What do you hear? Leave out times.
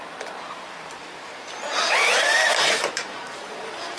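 Sharp clicks and knocks of aluminium window-frame parts and hand tools being handled and fitted on a workbench.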